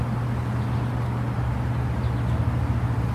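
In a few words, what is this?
hum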